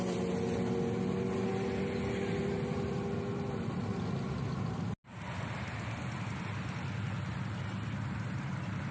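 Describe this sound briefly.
Traffic on a highway: a steady rush of engines and tyres from passing cars and motorbikes.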